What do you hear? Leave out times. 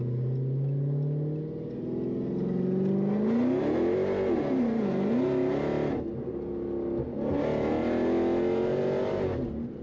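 Dodge Charger SRT Hellcat's supercharged 6.2-litre HEMI V8, heard from inside the cabin under hard acceleration.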